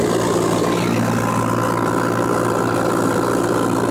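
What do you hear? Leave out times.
Cessna 182T's six-cylinder Lycoming IO-540 engine and propeller running steadily in flight, heard inside the cabin as a loud, even drone.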